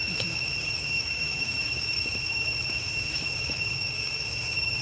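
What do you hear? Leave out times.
Steady, high-pitched insect drone holding one unbroken tone, with a few faint short chirps scattered over it.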